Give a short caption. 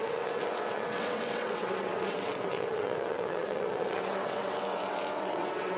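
Engines of a pack of FIA GT1 racing cars running through a corner. Many overlapping engine notes rise and fall continuously as the cars brake and accelerate.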